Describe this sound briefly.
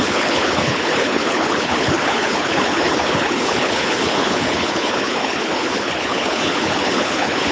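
Ocean surf washing over a rocky lava shoreline: a steady, continuous rush of water, with some wind on the microphone.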